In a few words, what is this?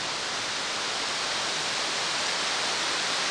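waterfall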